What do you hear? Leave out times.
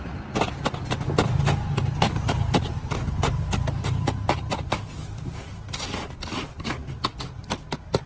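Plastic scoop digging into crushed ice in a steel tray.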